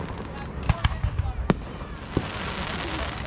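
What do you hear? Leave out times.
Aerial firework shells bursting overhead: a long string of sharp bangs at irregular intervals, several often close together.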